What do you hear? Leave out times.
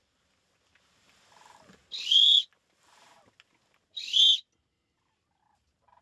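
Hand-blown waterfowl calls from the blind.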